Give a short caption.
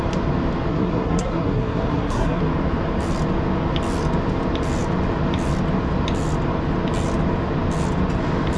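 Ratcheting clicks as the adjusting nut of a self-adjusting air-brake slack adjuster is wound down with a wrench.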